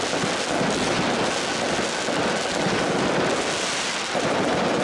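Fireworks bursting overhead: a dense, continuous crackle of many rapid small pops from white crackling stars.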